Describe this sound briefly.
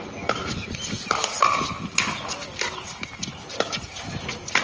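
Pickleball paddles striking a plastic pickleball in a fast doubles rally.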